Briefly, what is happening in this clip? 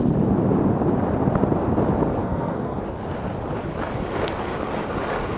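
Sport luge sliding fast down a packed-snow toboggan run: the runners scrape and hiss over the snow, mixed with wind rushing on the microphone.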